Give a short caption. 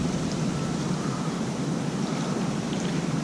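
Steady, faint outdoor hiss of creekside air and water.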